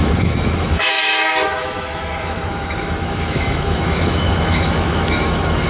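Diesel freight locomotive's air horn sounding one short blast about a second in, over the steady rumble of the locomotive and train moving along the track.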